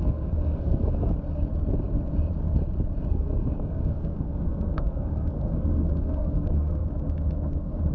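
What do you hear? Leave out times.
Steady low rumble of wind buffeting a handlebar-mounted bike camera's microphone together with tyre noise on damp asphalt as the bicycle rides along.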